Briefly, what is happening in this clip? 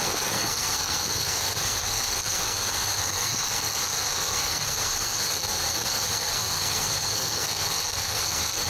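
Steady, high-pitched insect chorus holding two close pitches.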